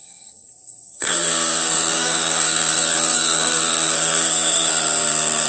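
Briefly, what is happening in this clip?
Miniature brass twin-cylinder steam engine running on compressed air at about 3 to 6 psi. A faint air hiss comes first.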